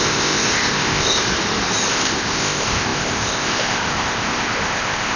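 Shallow mountain stream running over rocks: a steady, even rushing hiss.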